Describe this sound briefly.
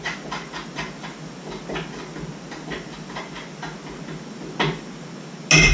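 A utensil stirring batter in a stainless steel bowl, its strokes tapping the metal sides in light, irregular clicks.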